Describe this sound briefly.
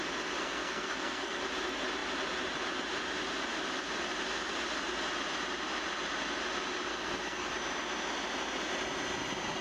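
Steady, loud jet-turbine noise with a faint high whine running through it.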